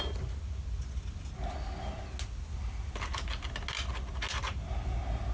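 Light clicks and taps of paintbrushes being handled against a plastic palette tray and desk clutter, with a quick run of clicks about three to four seconds in, over a low steady hum.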